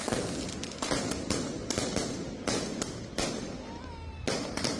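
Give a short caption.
Fireworks going off at street level.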